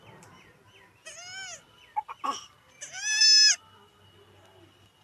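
Baby goat (kid) bleating: a short high bleat, then a louder, longer bleat about two and a half seconds in, and another starting near the end. Each bleat rises slightly in pitch and then falls, with a few brief sharp sounds between the first two.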